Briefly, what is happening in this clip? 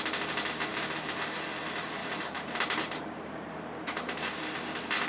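Wire-feed (MIG) welder crackling as it lays spot welds on sheet-metal floor pan.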